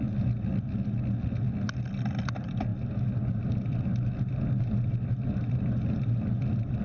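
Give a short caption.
Steady low rumble of wind and tyre noise on a handlebar-mounted camera as a mountain bike rides fast on tarmac.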